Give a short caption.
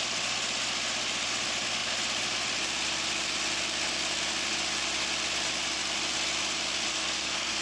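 Tractor diesel engine running at a steady idle while a round bale is wrapped in film.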